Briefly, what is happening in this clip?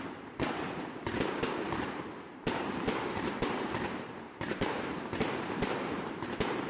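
Hallmark 'Power House' 200-shot firework cake firing shot after shot in rapid succession.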